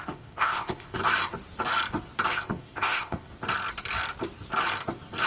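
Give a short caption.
Ratchet wrench worked back and forth on a bolt.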